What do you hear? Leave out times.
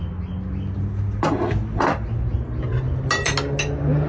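Metal spoons and forks clinking against ceramic plates and a serving dish as food is served.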